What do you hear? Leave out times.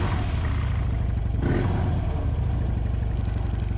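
Harley-Davidson Low Rider V-twin engine running just after starting on a salvage bike.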